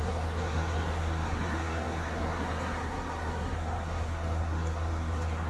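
Steady low machine hum, with a few faint clicks in the second half.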